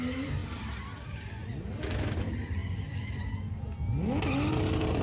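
Car engine revving hard and tyres skidding as the car drifts on the track, the engine's pitch climbing again about four seconds in.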